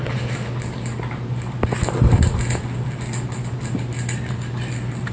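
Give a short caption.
Toy poodle eating from a bowl: faint chewing and light clicks of food and muzzle against the bowl.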